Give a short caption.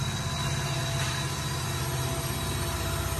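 Union Pacific SD70ACE locomotive working as a mid-train distributed power unit (DPU), its two-stroke V16 diesel running with a steady low rumble as it rolls past along with tank cars. A faint steady high whine sits over the rumble.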